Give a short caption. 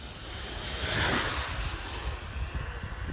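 Brushless-motor RC car (a 2650kv four-pole Poseidon motor on a 4S LiPo) passing at speed.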